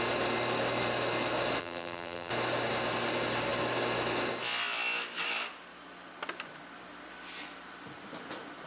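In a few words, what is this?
buffing wheel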